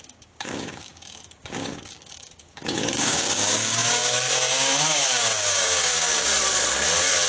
Sound effects > Other mechanisms, engines, machines
Partner 351 chainsaw starts and revs. Recorded with my phone.